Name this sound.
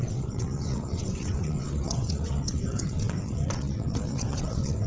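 clicks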